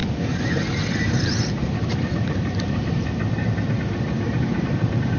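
A feeder rod being cast: the line hisses off the spinning reel's spool for about a second and a half, over a steady low background rumble.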